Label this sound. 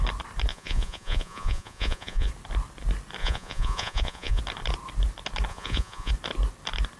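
footsteps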